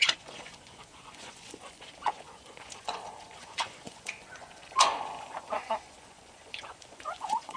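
A flock of backyard chickens clucking and calling in short bursts, with scattered sharp clicks and knocks. The loudest sound is a sudden sharp burst a little past halfway.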